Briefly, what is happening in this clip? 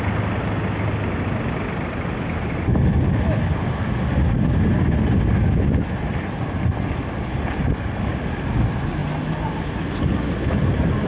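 Floodwater rushing in a street, a steady noisy wash.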